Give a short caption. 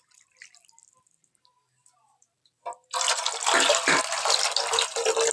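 Rinse water pouring off a plate of washed chicken pieces into a wok, splashing.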